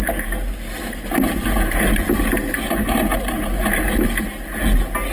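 Wind buffeting a boat-mounted GoPro's microphone over a steady low rumble, with choppy water slapping and splashing against the hull. Several sharp knocks come through, the loudest about one and a half seconds in.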